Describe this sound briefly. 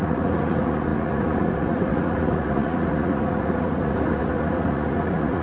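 Airliner cabin noise in flight: jet engines and rushing air heard from a window seat as a loud, steady drone with a constant hum tone.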